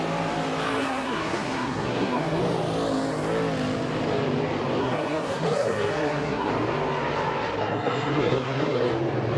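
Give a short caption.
Engines of several dirt late model race cars running together as they circle the oval, their pitch rising and falling continuously.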